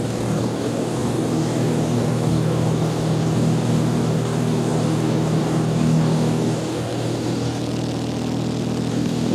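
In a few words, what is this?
light aircraft engine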